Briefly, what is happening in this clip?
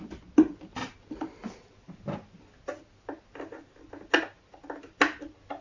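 Control knobs being pressed onto the potentiometer shafts of an Epiphone Sheraton II semi-hollow guitar: a scatter of small, irregular clicks and taps, a few of them sharper than the rest.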